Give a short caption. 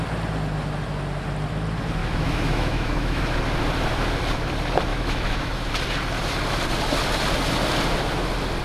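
Jeep Wrangler engines running slowly along a muddy off-road trail, the engine note rising and falling with the throttle.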